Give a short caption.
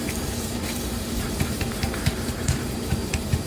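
Wooden chopsticks and a nonstick frying pan clattering as an omelet is worked and the pan handled.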